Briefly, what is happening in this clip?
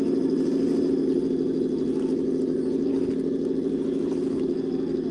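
Traxxas TRX-4 crawler's 21-turn Titan brushed motor and gearbox whining steadily at crawling speed, the pitch shifting slightly with the throttle.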